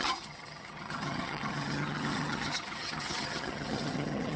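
Engine of a small towing vehicle running steadily under load as it pulls a boat trailer over grass, growing louder from about a second in. A brief knock comes right at the start.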